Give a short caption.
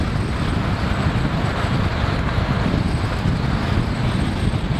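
Rushing wind and road noise from a pickup truck driving, picked up by a camera in the open truck bed.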